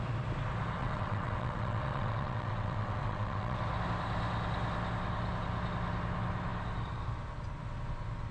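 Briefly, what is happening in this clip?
Semi truck's diesel engine running steadily while driving, heard from inside the cab.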